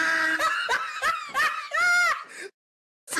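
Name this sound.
laughter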